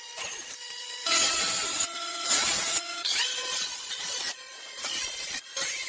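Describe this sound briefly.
Wood being worked with hand tools: rapid sawing or scraping strokes.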